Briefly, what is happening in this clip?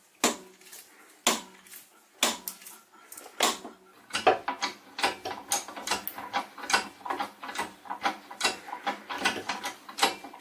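Keyway broach being pressed through a toothed timing-belt pulley: sharp metallic cracks and clicks as the broach teeth cut.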